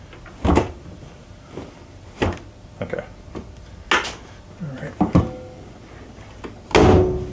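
A few separate knocks and thumps as clothes are pushed into the drum of an Electrolux EFLS517SIW front-load washer, then the washer door swung shut with a loud thunk about a second before the end, ringing briefly after it.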